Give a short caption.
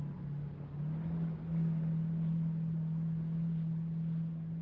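Motorboat engine running under throttle while towing an inflatable banana boat, its pitch stepping up several times as the boat speeds up. Wind buffets the microphone over rushing water.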